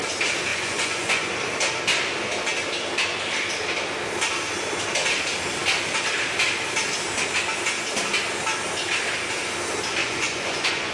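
Steel-ball skew rolling mill running: a hot bar is worked between two spiral-grooved rolls, giving a steady loud clatter with frequent, irregular sharp metallic clanks.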